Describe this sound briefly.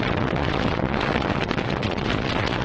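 Wind buffeting the microphone on the deck of a boat under way, over a steady low rumble from the boat and the water.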